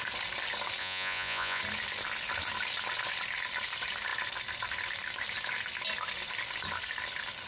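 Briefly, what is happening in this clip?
Chicken wings deep-frying in hot oil in a pot.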